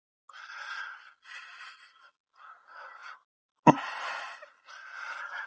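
A man breathing hard with exertion, a string of short breaths in and out, and a single sharp knock about three and a half seconds in.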